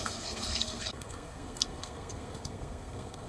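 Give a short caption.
Cooking with a small nonstick frying pan.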